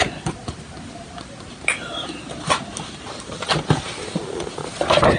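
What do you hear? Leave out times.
Paper pages of a thin paperback picture book rustling and flipping as the book is handled.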